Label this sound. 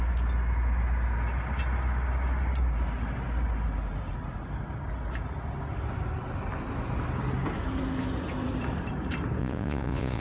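wrench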